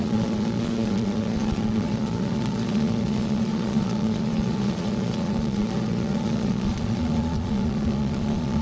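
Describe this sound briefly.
Tractor engine running steadily under load while it pulls an in-line ripper through the soil.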